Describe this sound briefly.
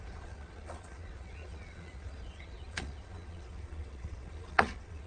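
Kitchen knife working raw lamb liver on a wooden cutting board: about five separate sharp taps of the blade on the board.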